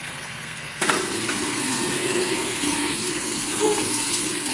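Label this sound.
water tap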